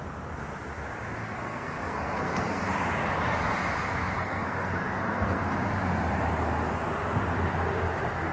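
Road traffic on a street: a steady rushing with a low rumble, growing louder about two and a half seconds in and then holding.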